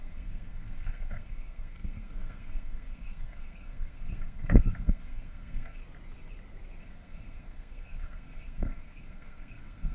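Medicine ball thudding against a corrugated steel shed wall in wall-ball throws: a loud hit about five seconds in and a smaller one near nine seconds. Steady high chirping runs in the background.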